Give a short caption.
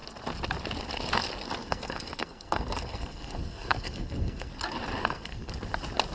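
Mountain bike rattling down a rocky trail: tyres crunching over loose stones, with frequent sharp clatters and knocks from the bike, over a steady low rumble of wind on the microphone.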